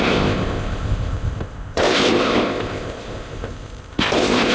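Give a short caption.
CE Category 3 combination Roman candle firing a long run of shots.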